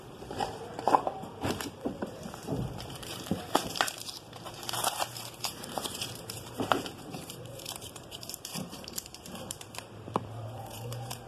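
Packaging handled by hand: irregular rustling and crinkling with many small clicks and taps, loudest at the very start.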